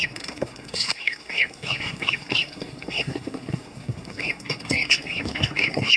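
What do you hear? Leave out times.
A group of Pekin ducklings peeping continuously: many short, high calls overlapping one another.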